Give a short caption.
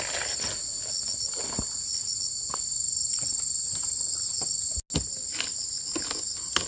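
Steady high-pitched chorus of insects.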